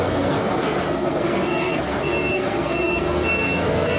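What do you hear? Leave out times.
Forklift running.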